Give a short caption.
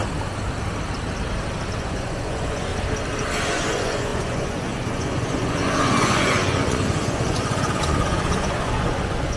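Road traffic: cars passing over a steady low rumble.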